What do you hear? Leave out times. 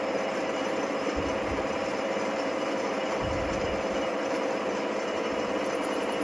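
Small metal lathe running with the chuck spinning while the tool turns a small metal part. A steady whine over a mechanical hum, with a few low thuds.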